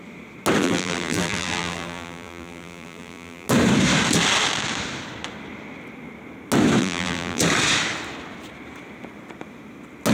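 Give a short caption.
Aerial fireworks shells bursting overhead.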